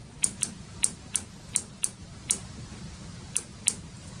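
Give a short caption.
Small SPDT microswitch from a microwave oven's door interlock being clicked by hand: sharp clicks at an uneven pace, often in close pairs as the lever is pressed and let go, a few of them faint. The owner says the switch, which has failed, is not clicking right and sometimes doesn't unclick.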